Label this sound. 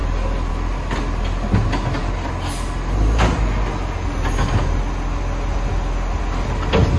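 garbage truck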